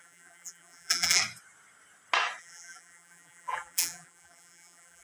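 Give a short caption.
Several short, sharp clinks and knocks of metal kitchenware being handled.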